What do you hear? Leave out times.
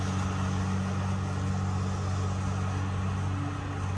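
Diesel engine of a long-reach excavator working a dredging bucket from a pontoon, running with a steady low hum that swells and eases as the arm works.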